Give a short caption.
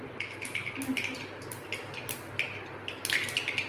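Mustard seeds crackling and popping in hot oil in a steel kadhai.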